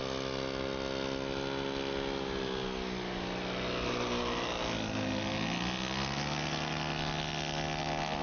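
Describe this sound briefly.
Saito FG-21 single-cylinder four-stroke gas engine of a Hangar 9 Carbon Cub RC plane running at high throttle with its propeller on takeoff and climb-out.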